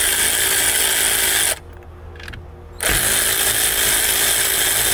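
Cordless electric ratchet running steadily, spinning a nut off at the truck battery's cable connections. It stops about two seconds in, then starts again a second later and runs on.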